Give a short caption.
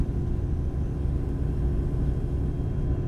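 Passenger train running along the line, heard from inside the carriage: a loud, steady low rumble from the wheels and running gear with a constant hum.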